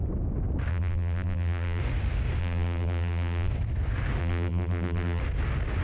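Wind buffeting the microphone of a camera mounted on a hang glider in flight: a heavy, constant low rumble with a rushing hiss that comes in about half a second in, rises and falls, and drops away near the end.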